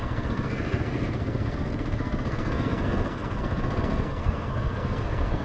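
Trail bike engine running steadily at low revs while riding, with a noisy rumble mixed in.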